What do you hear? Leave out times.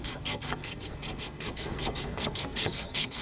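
A block of ice shaved by hand across the blade of a wooden ice-shaving stand.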